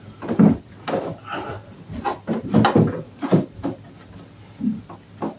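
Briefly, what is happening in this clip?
Scattered clicks, taps and rustles of a sheathed electrical cable and its wires being pushed and pulled through a metal main breaker panel.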